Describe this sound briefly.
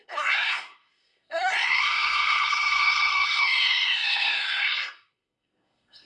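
A person screaming over and over.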